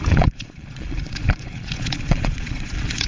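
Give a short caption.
Wind buffeting a body-mounted camera's microphone during a fast ski run through deep powder, a rumbling rush that swells and fades, with the hiss of skis in snow and occasional sharp knocks.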